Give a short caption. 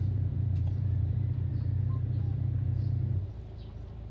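Belgian Malinois puppy chewing and crunching raw chicken feet and kibble from a steel bowl, with sharp crunches scattered throughout.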